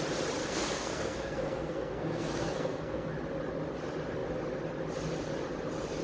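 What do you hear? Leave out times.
Mitsubishi NX fiber laser cutting machine at work on 1.6 mm sheet metal: a steady machine hum with repeated bursts of hissing as the cutting head cuts.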